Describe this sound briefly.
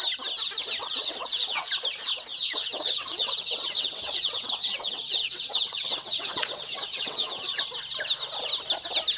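Free-ranging chickens at feeding time: a constant high peeping of many chicks.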